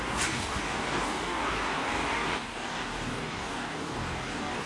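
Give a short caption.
Road traffic with diesel single-deck buses driving past in a town street, the sound changing abruptly at several cuts.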